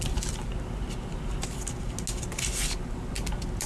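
Trading cards and clear plastic card sleeves being handled on a table: a scatter of faint clicks and light rustles.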